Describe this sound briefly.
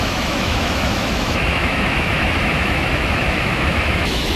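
Heavy, steady rushing noise of Kinuseo Falls, a 70-metre waterfall on the Murray River, with strong low rumble from spray-laden wind on the microphone near its base.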